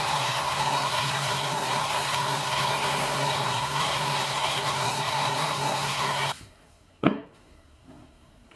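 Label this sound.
belt sander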